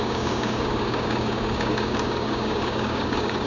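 Film projector running: a steady mechanical whir and clatter with a low hum.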